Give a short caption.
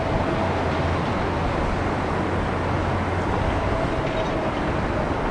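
Jet airliner engine noise.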